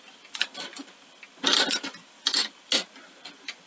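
Irregular clicks and short clatters from the front-loading cassette basket mechanism of a Sony SL-C9 Betamax recorder as it is pushed and worked by hand. The loudest clatters come about two to three seconds in. The mechanism seems pretty jammed.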